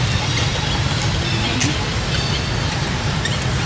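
Outdoor ambience: a steady low rumble with faint, short high chirps and a few light clicks, the sharpest click about two seconds in.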